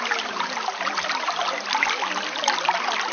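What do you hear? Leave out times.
Running water trickling steadily, like a small stream, in a constant flow without pauses.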